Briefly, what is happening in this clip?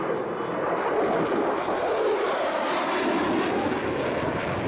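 F-16 Fighting Falcon jet engine roaring loudly through a low flyby, with a sweeping, phasing swirl to the sound as the jet passes.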